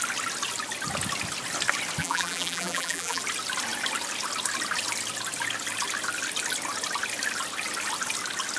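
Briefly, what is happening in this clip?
Steady trickle of running water into a small garden pond, a fine, even splashing patter.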